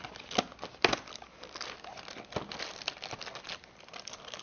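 Cardboard cookie box being torn open and handled: crinkling and rustling of card and packaging, with a few sharp snaps and clicks in the first half.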